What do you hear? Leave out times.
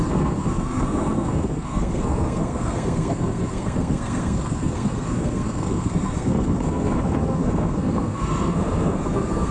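Heavy wind noise on the microphone of a moving motorbike, with the bike's engine running underneath. A faint whine rises and falls a few times.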